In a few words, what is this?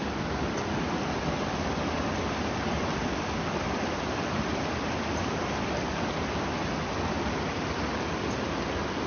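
stream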